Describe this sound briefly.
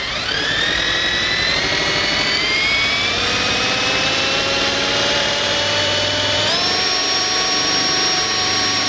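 Cordless drill spinning the shaft of a field-wound DC generator to test its voltage output.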